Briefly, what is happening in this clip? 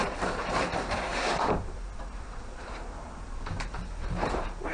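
Cardboard box and packaging rustling and scraping as a landing net is pulled out of it, ending in a sharp knock.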